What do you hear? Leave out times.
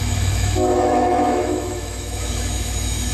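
Canadian National Tier-4 diesel locomotive's air horn sounding for a grade crossing.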